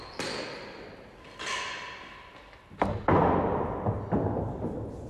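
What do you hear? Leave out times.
Real tennis balls being hit and bouncing off the court's floor and walls: a series of sharp knocks, each ringing on in the hall's echo.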